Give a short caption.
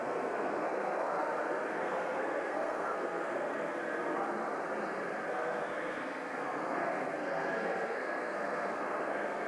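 Steady babble of many people talking at once in a large hall, with no single voice standing out.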